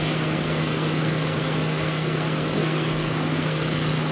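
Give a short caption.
Steady low electrical-sounding hum with an even background hiss: the recording's room tone and noise floor, with no other events.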